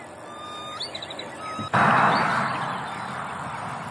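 A golf iron shot struck from the fairway about two seconds in: a sharp click, then a wash of noise that slowly fades.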